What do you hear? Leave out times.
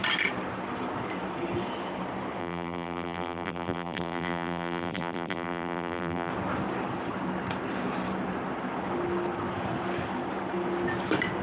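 Stainless-steel bowl and plate clinking and knocking together a handful of times as the rice is turned out and plated.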